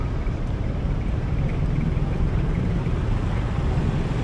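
Street traffic noise: vehicle engines running steadily.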